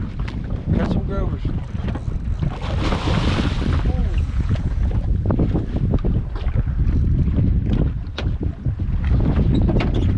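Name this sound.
wind noise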